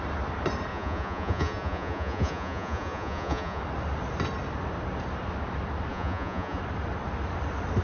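Amtrak passenger coaches rolling past on the tracks: a steady low rumble with sharp, unevenly spaced clicks, about one a second, as the wheels pass over rail joints.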